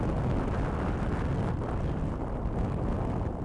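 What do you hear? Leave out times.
Wind buffeting the microphone from a moving vehicle, mixed with vehicle and road noise.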